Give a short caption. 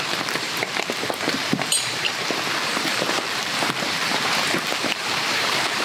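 Heavy rain falling steadily, a dense patter of countless drops.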